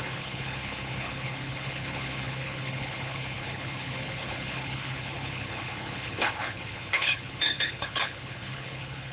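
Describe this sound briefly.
Metal lathe running with a steady hum as a cutting tool turns a metal goblet blank.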